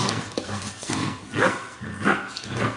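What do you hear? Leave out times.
Border collie puppies and a Doberman growling as they tug at a plush toy, with a few short yaps. Claws scrabble and click on the wooden floor.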